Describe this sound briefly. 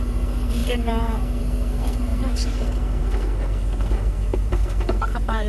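Semi truck's diesel engine running with a steady low drone and hum, heard from inside the cab.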